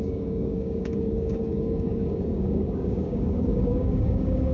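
Airbus A320neo's engines heard inside the cabin on the ground: a steady rumble with a hum, growing louder and rising slightly in pitch about three and a half seconds in.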